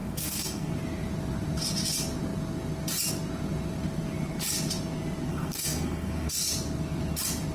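Small steering servo of an Arduino RC car whirring in about seven short spurts as the front wheels are steered back and forth.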